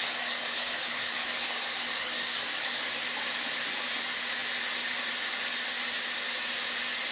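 Kitchen faucet running steadily at full flow, filling a measuring cup with about four cups of water. It is shut off abruptly near the end.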